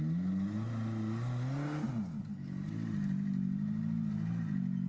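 Suzuki Samurai 4x4's engine running under load as it crawls through mud, its revs rising and falling, with a brief dip and pickup about two seconds in.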